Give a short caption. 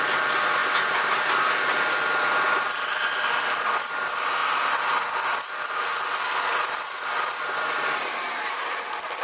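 Wood lathe running, with a turning tool rubbing and scraping on the spinning wood.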